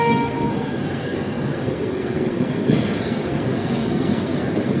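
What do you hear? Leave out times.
Indian Railways LHB sleeper coaches of a departing express rolling past, a steady rumble of wheels on rail.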